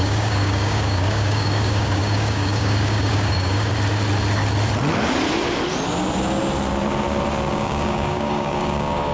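A no-prep drag racing car's engine running with a loud, steady deep drone. About five seconds in it revs up sharply and keeps climbing in pitch, with a high whine rising alongside it.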